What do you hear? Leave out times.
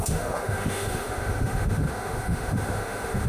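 Sports-car-shaped VHS tape rewinder.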